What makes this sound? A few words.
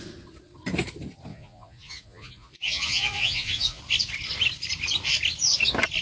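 bird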